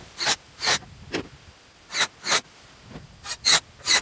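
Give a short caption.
A run of about fifteen short, irregular rasping scrapes, one after another. Three brief falling squeaks come first.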